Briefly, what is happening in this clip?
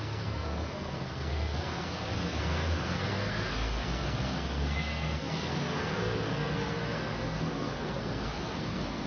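Steady rumbling street-traffic noise heard from inside an empty apartment.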